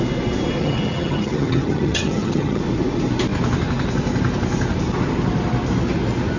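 A large iron kadai of chicken curry cooking hard over a gas burner: a steady low rumble with sizzling and bubbling. A metal ladle clinks sharply against the pan a few times.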